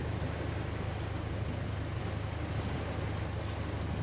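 Vehicle engine idling steadily, heard from inside the cabin, with a constant low hum under an even hiss.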